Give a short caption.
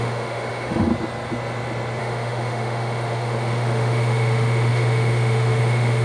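A/C recovery-and-recharge machine's vacuum pump running with a steady low hum, pulling a vacuum on the 1999 Dodge Ram's air-conditioning system before it is charged with refrigerant.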